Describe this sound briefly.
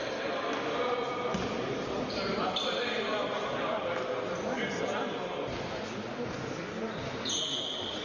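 Basketball hall during a break in play: indistinct voices of players and spectators echoing in the large hall, a basketball bouncing, and many short, high sneaker squeaks on the hardwood floor.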